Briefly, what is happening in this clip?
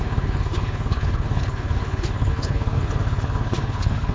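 A small engine running steadily at idle with a fast, even pulse, with scattered faint clicks over it.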